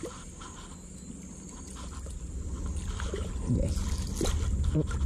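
A hooked fish splashing and thrashing in shallow stream water as it is drawn in to the bank, with a cluster of splashes a little more than halfway through. Under it runs a low rumble that grows louder from about halfway.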